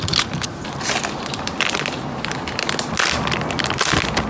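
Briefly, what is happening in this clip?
Typing on a computer keyboard: rapid key clicks.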